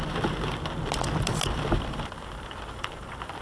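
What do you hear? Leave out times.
A car driving in rain, heard from inside the cabin: steady hiss of rain and wet tyres on the road over a heavy low rumble.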